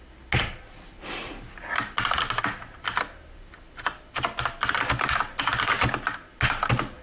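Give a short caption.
Computer keyboard being typed on in quick runs of keystrokes separated by short pauses.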